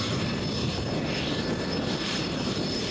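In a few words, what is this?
aircraft engine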